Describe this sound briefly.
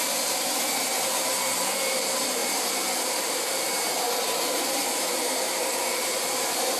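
Vacuum cleaner running steadily at a constant level, an even motor-and-airflow hiss with a faint steady whine.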